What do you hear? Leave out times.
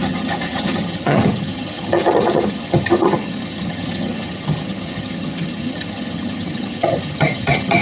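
Potato and egg omelette (tortilla de patatas) frying in a little olive oil in a non-stick frying pan, with a soft steady sizzle. A slotted metal skimmer scrapes and taps against the pan and the pan is moved on the gas burner, giving scattered clicks and knocks in clusters.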